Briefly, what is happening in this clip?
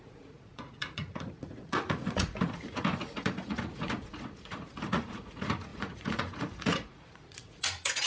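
Phillips screwdriver working screws on a motherboard inside a steel computer case: many small, irregular metallic clicks and rattles.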